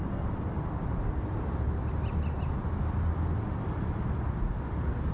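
Steady low rumbling outdoor background noise, with a few faint high chirps about two seconds in.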